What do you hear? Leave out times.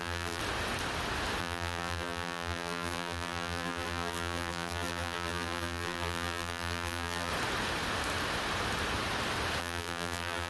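Heavy downpour of rain on a wet paved driveway: a dense, steady hiss with scattered sharper drop ticks.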